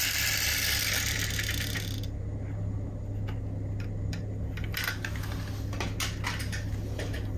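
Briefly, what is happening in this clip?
Small clicks and taps of metal diecast model cars being handled, over a steady low hum.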